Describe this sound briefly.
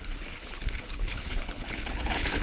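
Mountain bike riding fast down a dry dirt and stone singletrack: tyres crunching over the ground and the bike rattling, over a constant low rumble of wind and vibration on the action camera's microphone.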